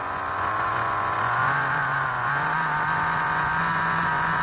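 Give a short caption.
Nitro RC car's small two-stroke glow engine idling.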